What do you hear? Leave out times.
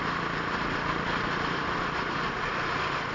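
Motorcycle ridden at road speed.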